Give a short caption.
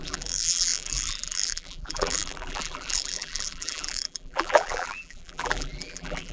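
Spinning reel being cranked to retrieve line, its gears whirring with a fine ratcheting tick, in several long spells with brief pauses between them.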